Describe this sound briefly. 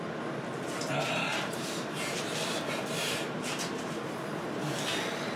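Hard breathing and strained exhalations from a man bending a thick steel bar by hand, with cloth pads rubbing against his hands and the bar.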